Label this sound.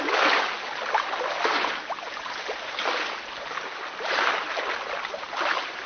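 waves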